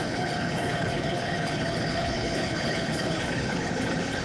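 A steady engine drone whose main tone slowly falls in pitch.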